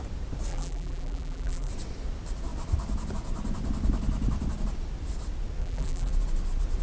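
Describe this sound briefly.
Charcoal stick scratching and rubbing on sketchbook paper in short shading strokes, faint and stopping and starting.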